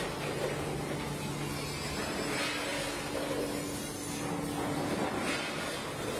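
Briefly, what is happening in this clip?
Snack-food packaging line running, a multihead weigher feeding a bagging machine, giving a steady mechanical noise over a low hum.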